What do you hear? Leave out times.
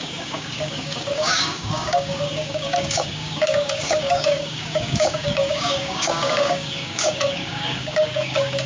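Cleaver chopping vegetables on a wooden chopping block.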